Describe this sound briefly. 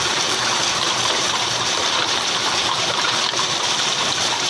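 Heavy rain pouring steadily in a storm, an even continuous hiss.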